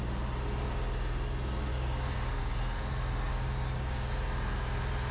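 Sherp ATV's diesel engine running steadily under load as it drives through deep snow, heard from inside the cabin as a steady drone with a dense mechanical noise.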